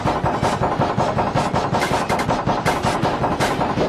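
Chopped, stuttering remix of logo audio: layered logo sound clips cut into a rapid, continuous train of short sharp hits, many per second.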